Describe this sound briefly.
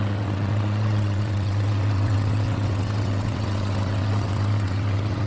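Vehicle engines running. First an ATV's engine.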